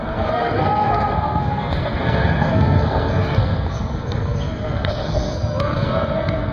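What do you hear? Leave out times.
A basketball game in a gym: a ball bouncing on the hardwood floor, with players' voices calling out across the court.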